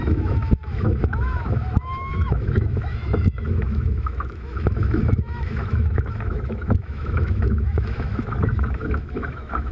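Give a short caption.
Wind buffeting the microphone on a rowing boat under way, over the rush and splash of water as the crew rows.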